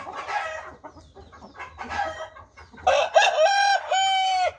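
Chickens clucking, then about three seconds in a rooster crows once: a short broken start followed by a long held note that cuts off near the end.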